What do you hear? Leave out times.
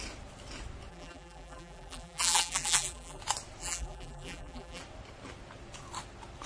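A person chewing crunchy food close to the microphone.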